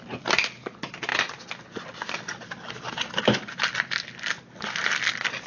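Hands opening toy packaging: scattered clicks and crackles of plastic packaging and a clear plastic case being handled, then a foil wrapper crinkling loudly near the end.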